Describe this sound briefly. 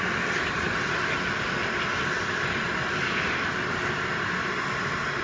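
Hand-held electric hot-air blower running with a steady hiss, its nozzle pressed onto newspaper laid over plastic sheeting.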